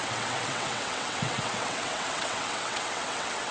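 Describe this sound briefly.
Ocean surf breaking and washing toward the shore: a steady rushing noise of whitewater.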